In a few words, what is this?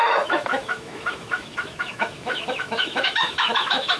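hand milking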